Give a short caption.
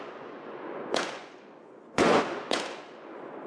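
DooKovany compact firework cake, a nine-shot cake combined with a fountain.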